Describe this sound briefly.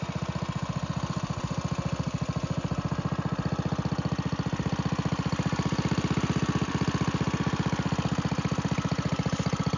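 Predator 212 single-cylinder four-stroke engine on a Coleman minibike, running steadily at an even speed.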